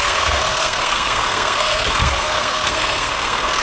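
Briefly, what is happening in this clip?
Electric pole hedge trimmer running, its blades cutting through leafy shrub growth.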